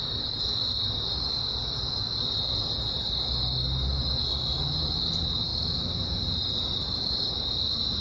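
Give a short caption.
Steady, high-pitched chorus of crickets, unbroken throughout, over a faint low rumble.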